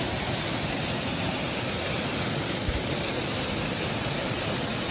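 Water rushing steadily down a small stepped concrete cascade, a constant even hiss of falling water.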